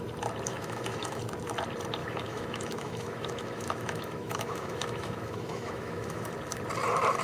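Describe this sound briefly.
Keurig single-cup coffee maker brewing, a thin stream of coffee trickling into a paper cup over the machine's running noise, with small clicks.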